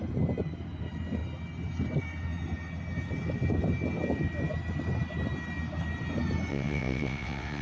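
XCMG GR215 motor grader's diesel engine running under load as the blade pushes wet sand, with a steady low hum and a high whine above it.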